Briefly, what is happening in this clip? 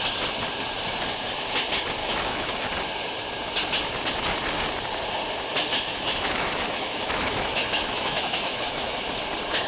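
Passenger train hauled by an SM48 diesel locomotive, heard from a carriage window while running at speed: a steady loud rumble with the wheels clicking over rail joints.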